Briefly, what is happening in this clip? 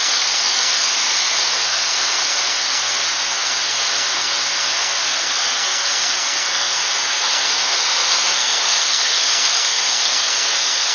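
Corded power drill running steadily at speed as the drive of a homemade mini lathe, with sandpaper rubbing against the spinning wooden tool handle.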